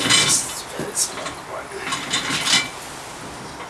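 Irregular knocks, clatter and rustling from paint supplies being handled as a palette and brush are picked up, the loudest clatter in the first half second and again near the three-second mark.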